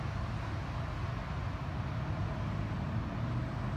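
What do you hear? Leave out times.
Steady low engine rumble with outdoor background noise, level throughout with no distinct events.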